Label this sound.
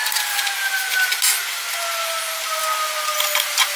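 masking tape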